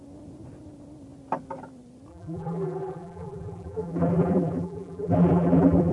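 Wind buffeting the microphone, building up in the second half with two strong gusts, over a steady low hum. A couple of sharp clicks about one and a half seconds in.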